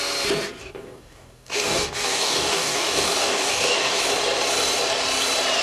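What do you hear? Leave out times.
Cordless drill boring holes through the wall of a steel barrel.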